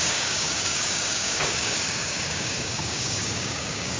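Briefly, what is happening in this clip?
A passing steam train, pulled by two BB18¼ class steam locomotives.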